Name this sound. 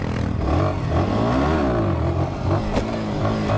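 motorcycle engine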